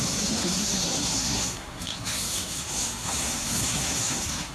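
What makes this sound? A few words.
wooden jig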